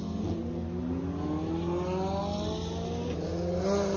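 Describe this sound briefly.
Supercars accelerating past one after another, their engines revving up through the gears in repeated rising sweeps that drop at each shift, over a steady low engine rumble that runs throughout.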